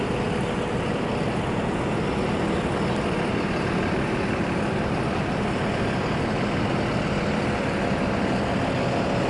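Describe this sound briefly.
Steady city street traffic, the even noise of cars and engines passing on a multi-lane avenue.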